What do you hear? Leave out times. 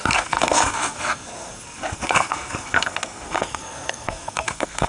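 Handling noise from a small camera held by a child: irregular clicks, knocks and crackles as fingers and grip rub and tap on the camera while it is carried about.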